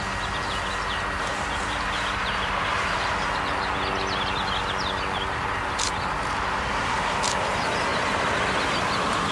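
Steady outdoor rumble of road traffic with a steady low hum underneath, and a scatter of short high chirps in the middle.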